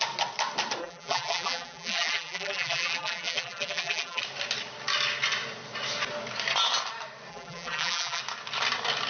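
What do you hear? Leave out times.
Ice cubes clattering into a plastic cup and a stainless steel bowl, in three bursts of rapid sharp clinks, as ice is packed around a steel pitcher of freshly steeped tea to cool it.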